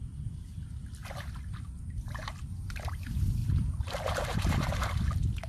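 Hands groping through shallow muddy water, making small irregular splashes and trickles, busiest about three and a half seconds in.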